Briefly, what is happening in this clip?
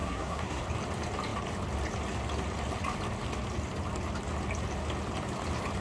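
Steady rain on a corrugated roof, heard from underneath: an even hiss peppered with drips and ticks, with a few louder single taps.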